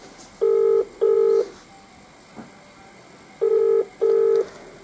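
Telephone ringing tone in the British double-ring pattern, heard twice about three seconds apart: each is a pair of short, low, steady buzzes. It is the sound of a call to the home line ringing out.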